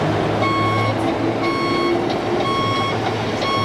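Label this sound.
reversing beeper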